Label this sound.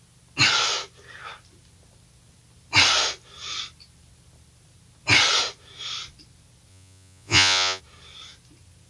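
breathing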